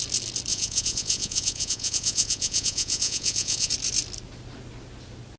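SG90 micro servo's small gear motor turning in fine steps, giving a faint, rapid, even ticking buzz as the calibration sketch sweeps it from 180 toward 0 degrees; it stops about four seconds in.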